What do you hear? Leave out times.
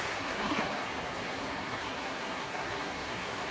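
Steady rush of ocean surf.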